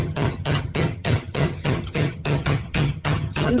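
A series of sharp knocks, evenly spaced at about three a second, over a steady low hum.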